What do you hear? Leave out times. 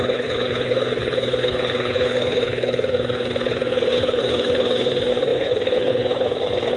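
Large electric scale model helicopter, a Bell AH-1F Cobra with a 3.25 m main rotor driven by an X-Nova XTS 4535 motor, hovering low near the ground.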